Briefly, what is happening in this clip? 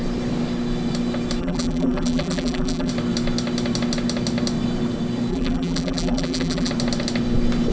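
Runs of rapid light clicking.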